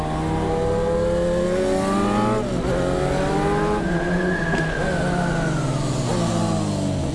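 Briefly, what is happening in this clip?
Yamaha XJ6's 600 cc inline-four engine under way.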